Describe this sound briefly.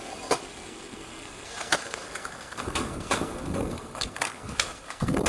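Skateboard on concrete: the wheels rolling with a rough rumble, and a series of sharp clacks as the board strikes the ground.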